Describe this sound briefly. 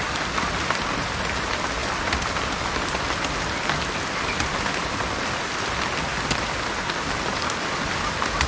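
Steady rain falling on forest foliage, an even hiss with scattered individual drops ticking.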